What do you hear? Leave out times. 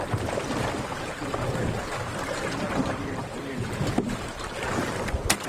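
Wind buffeting the microphone and choppy seawater lapping against a small boat's hull.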